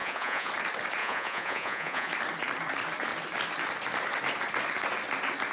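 A small group of people applauding steadily, with some voices mixed in under the clapping.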